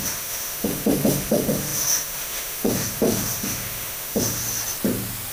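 Marker pen writing on a whiteboard: faint short strokes in quick clusters, several a second.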